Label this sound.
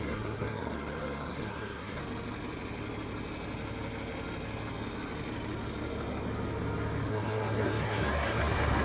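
tractor engine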